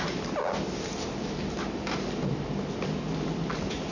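Steady hiss of room noise with scattered faint clicks, and one brief, louder sound about half a second in that falls slightly in pitch.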